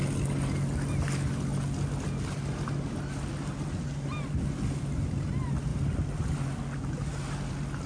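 Sea-Doo Fish Pro jet ski's engine running at a steady low hum, with wind on the microphone and water washing around the hull.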